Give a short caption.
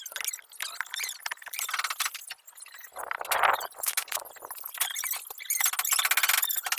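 Fast-forwarded sound of a screwdriver backing screws out of a plastic washing-machine cabinet: a rapid jumble of clicks and high-pitched tones, raised in pitch by the speed-up.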